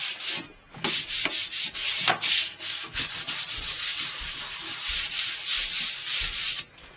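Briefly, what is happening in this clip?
Sanding block rubbed by hand over dried primer on a piece of furniture: fast, scratchy back-and-forth strokes in runs broken by a few brief pauses. This is the scuff-sanding of the primer coat before painting.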